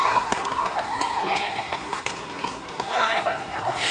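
Indistinct voices of a group talking while walking, with short ticks of footsteps on a paved path.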